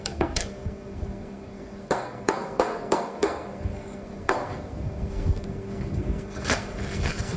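Clinks and knocks of a metal ladle against a steel saucepan and glass dessert cups while custard cream is ladled out, about nine sharp taps with a quick run of five in the middle, over a steady low hum.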